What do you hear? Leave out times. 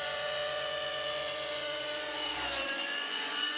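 Glow-fuel (nitro) engine and rotors of a radio-controlled model helicopter, a steady high-pitched whine while it flies.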